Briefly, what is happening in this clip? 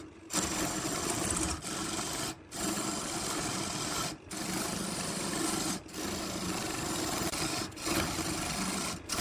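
Wood lathe running while a hand-held gouge cuts into the spinning wood blank: a steady motor hum under the hiss and chatter of the cut. The sound cuts off sharply and comes back many times.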